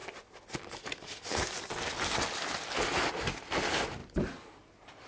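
Rustling and crinkling of a foam protective sleeve and cardboard box as a network switch is unwrapped and lifted out, with two knocks, one about one and a half seconds in and one near the end.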